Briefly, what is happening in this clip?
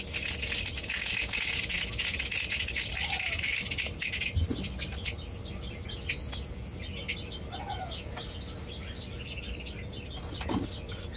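Food sizzling in hot oil in a metal kadai, with a spoon clinking and scraping against the pan and plate.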